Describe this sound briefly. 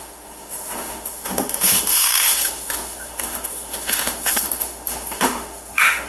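Fingers and long nails handling a piece of frozen pink ice close to a microphone: scattered sharp clicks and crackles.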